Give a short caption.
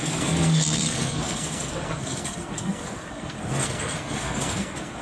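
Bus engine running with road noise, heard from inside the cabin while driving.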